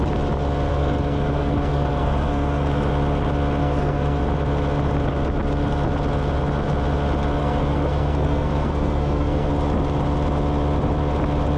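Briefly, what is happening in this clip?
A 125 cc motorcycle engine running at a steady cruising speed, with a continuous drone and no revving changes, mixed with wind and road noise.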